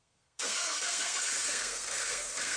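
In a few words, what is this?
car engine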